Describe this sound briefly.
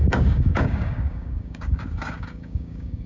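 Hammer driving nails into wood framing.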